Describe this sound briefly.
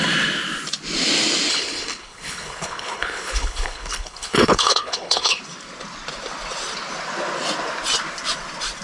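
Handling noise from a portable gas stove being unpacked and fitted onto its gas canister: rubbing and rustling, with scattered sharp plastic and metal clicks.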